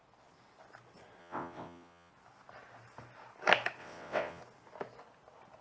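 Cardboard product box being handled and opened by hand: scattered light taps and scrapes of the paperboard, a brief rustle about a second in, and the sharpest snaps about three and four seconds in as the end flap is worked open.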